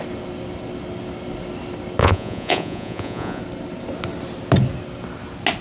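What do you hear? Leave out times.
Water dripping from a ceiling leak. Five sharp drops land on a hard surface at irregular intervals.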